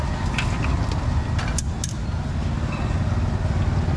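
A motor vehicle engine running as a steady low rumble, with two sharp clicks about two seconds in.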